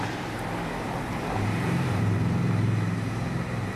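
Street traffic: a road vehicle's engine running close by, a low hum that grows louder about halfway through and eases off near the end.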